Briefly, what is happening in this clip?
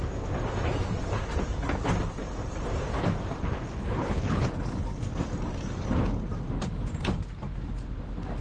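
Steady rumble of wind and water noise aboard a sailing yacht under way.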